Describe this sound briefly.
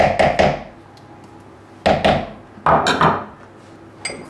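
A spatula scraping and knocking low-fat quark out of a plastic tub into a plastic mixing bowl.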